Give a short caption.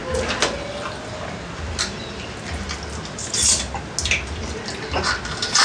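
Snow crab legs being cracked and picked apart by hand.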